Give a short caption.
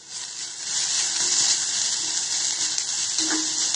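Onions and ginger-garlic paste sizzling in hot oil in an iron kadai while a steel spoon stirs them.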